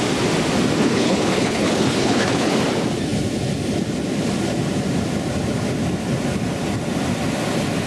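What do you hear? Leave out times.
Steady rush of ocean surf breaking and washing up a sandy beach, with wind on the microphone.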